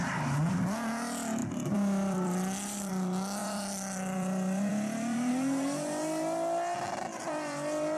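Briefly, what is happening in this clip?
Rally cars at full racing speed on a tarmac stage, first a BMW Z3. The engines rev hard and drop in pitch at each gear change.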